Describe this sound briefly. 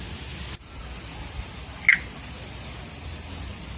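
Male Pithecopus nordestinus (northeastern monkey tree frog) advertisement calls.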